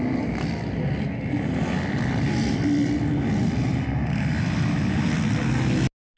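Dirt-bike engines running on a motocross track, a steady loud drone whose pitch shifts as the bikes rev and ease off. The sound cuts out briefly near the end.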